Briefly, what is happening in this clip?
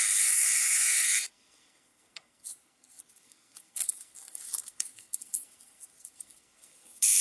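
Angle grinder grinding steel.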